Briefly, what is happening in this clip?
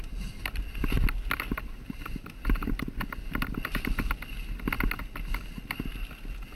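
Mountain bike riding fast down rocky, wet singletrack: tyres rumbling over stones and mud while the bike rattles and knocks over the bumps.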